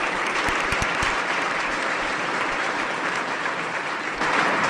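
Applause from an audience and panel, a steady dense clapping that swells briefly near the end.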